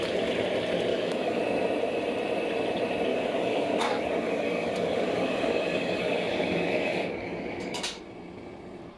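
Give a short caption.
Hot oil sizzling and crackling as a pork knuckle deep-fries in a wok.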